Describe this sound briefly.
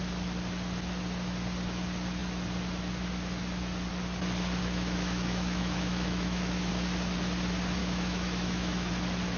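Steady hiss with a low electrical hum, the background noise of an old 1980s videotape recording.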